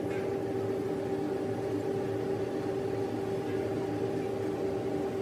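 Steady mechanical drone of machinery running, holding a constant hum with a few fixed tones that do not change.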